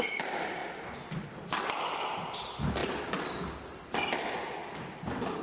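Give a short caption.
Squash rally.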